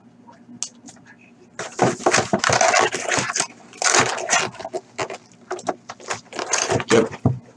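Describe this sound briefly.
Cardboard boxes of trading cards in shrink-wrap being handled, shifted and set down on a table: irregular rustling and scraping with several sharp knocks.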